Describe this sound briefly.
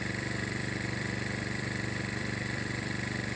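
Kohler Command 12.5 HP single-cylinder engine on a John Deere LA105 lawn tractor running steadily at a constant speed, with the charging system working off it.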